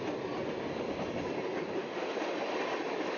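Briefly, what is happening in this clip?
Freight train's boxcars and tank cars rolling past close by: a steady, loud rumble of steel wheels on the rails.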